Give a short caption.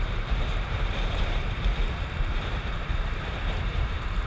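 Motorcycle ridden at speed: steady wind rush over the microphone with the engine running underneath, its faint tone rising and falling a little as the throttle changes.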